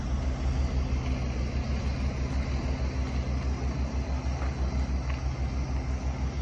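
A large engine or motor running steadily: a low hum with a fast, even pulse that holds unchanged throughout.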